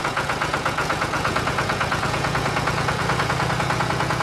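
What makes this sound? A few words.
tractor engine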